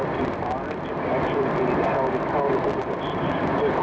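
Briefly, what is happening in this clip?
Talk from a car radio news broadcast, heard over steady road noise inside a moving car.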